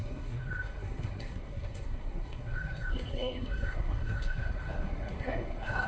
NTU Hospital station - MRT Station
9 October 2012, 16:13